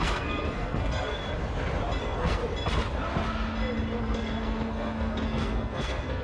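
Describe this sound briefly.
Narrow-gauge steam train running, with a constant rumble and its wheels clicking over the rail joints.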